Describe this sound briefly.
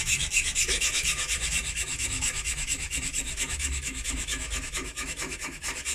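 Flat hand file scraping back and forth in rapid strokes across a stem clamped in a lathe chuck, a steady dry rasping.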